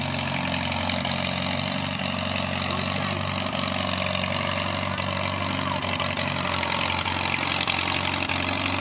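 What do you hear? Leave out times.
Farmall tractor engine running steadily while pulling a spring-tine harrow through loose soil.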